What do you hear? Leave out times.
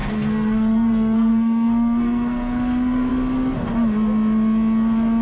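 Peugeot 106 XSi rally car's four-cylinder engine heard from inside the cabin at racing pace, revving up and down as the driver lifts and accelerates for corners. Later it pulls hard in long climbs in pitch.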